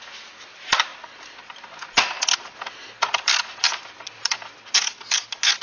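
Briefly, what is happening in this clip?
Many sharp metallic clicks and clinks at an irregular pace from a 10 mm socket and wrench being handled and used to undo two small screws.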